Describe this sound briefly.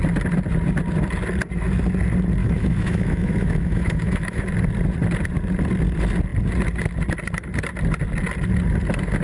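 Mountain bike riding down a rough dirt and rock trail: a steady rumble and rattle of tyres and frame, with wind buffeting the bike-mounted camera's microphone.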